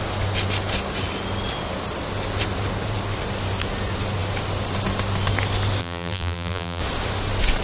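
A steady high-pitched insect drone in the grass, slowly growing louder and then stopping abruptly near the end. Over it, light clicks from hands working a bootlace cord into a knot.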